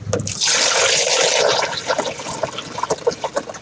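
Liquid poured from a glass bowl into a plastic bowl: a steady pour starts about half a second in, then thins to a trickle and scattered drips. This is the watery top layer being decanted off settled potato starch.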